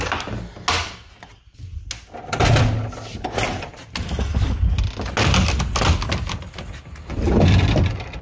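A sliding door being handled and opened, with a series of knocks and thumps; the loudest come about two seconds in and again near the end.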